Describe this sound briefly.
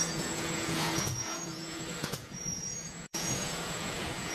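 Workshop tool sounds as wooden strips are fastened: sharp shots of a pneumatic nail gun and short runs of a handheld power drill, with knocks of wood being handled, over a steady hum.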